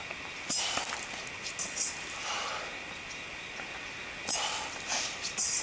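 A weighted swing ball on a rope striking and scraping across dry, sandy dirt, heard as four loud sharp knocks, each trailed by a brief gritty hiss.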